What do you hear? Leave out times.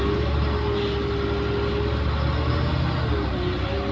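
Güleryüz Cobra GD-272 city bus running, its engine and drivetrain whine rising and falling as it speeds up and slows down over a steady rumble.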